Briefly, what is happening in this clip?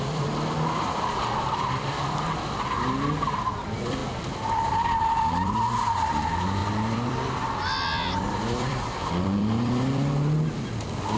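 Lotus Seven–style kit car drifting: the engine revs rise again and again in short surges as the throttle is worked, over an almost unbroken squeal of the sliding tyres.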